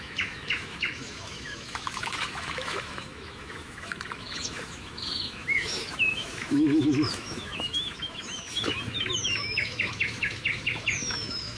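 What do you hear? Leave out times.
Several wild birds singing.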